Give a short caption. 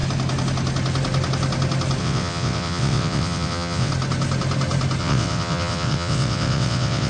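JCB 3DX backhoe loader's diesel engine running steadily as the backhoe digs and swings loads of earth.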